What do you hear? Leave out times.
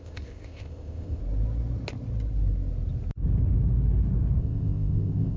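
Car cabin noise while driving: a steady low rumble of engine and road.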